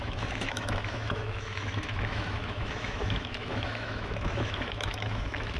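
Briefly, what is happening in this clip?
Wind buffeting a GoPro action camera's microphone: a continuous rumbling rush.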